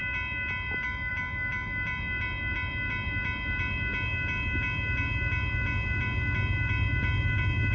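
Railroad grade-crossing warning bell ringing in rapid, evenly spaced dings. Under it, the low rumble of an approaching freight train grows louder over the second half.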